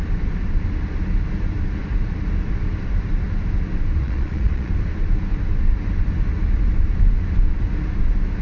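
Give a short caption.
Steady low rumble of a car driving on a snow-covered road, heard from inside the cabin: engine and tyres on packed snow.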